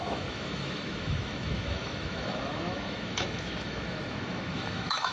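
Small clicks from hands working on an overlock sewing machine: a faint click about three seconds in and two sharp clicks in quick succession near the end, over a steady background hiss. The machine itself is not running.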